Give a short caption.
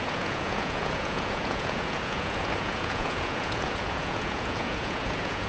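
Heavy rain falling steadily on an umbrella and a wet street.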